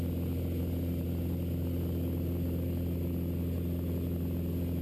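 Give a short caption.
Engine and propeller of a small jump plane droning inside the cabin, a loud, steady low hum with several held tones.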